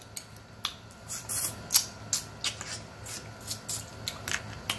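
Boiled crawfish being peeled and eaten by hand: irregular sharp crackles and clicks of shell and mouth sounds, about three a second.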